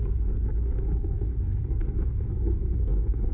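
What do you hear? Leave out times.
Steady wind rumble on the microphone from riding a bicycle in a breeze.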